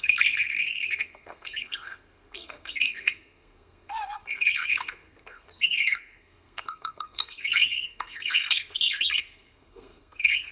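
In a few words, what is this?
budgie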